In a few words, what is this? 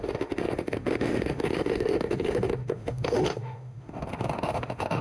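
carving knife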